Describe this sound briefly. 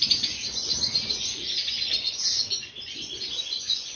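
A group of European goldfinches twittering and singing together: a dense, unbroken chorus of many overlapping high chirps and quick trills.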